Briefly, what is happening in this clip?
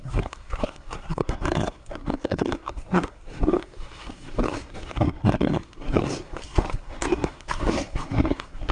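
A mouthful of crushed ice chewed close to the microphone.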